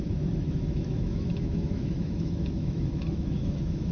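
Steady low rumble of engine and airflow noise inside the cabin of a Boeing 767-300ER on approach with its flaps extended.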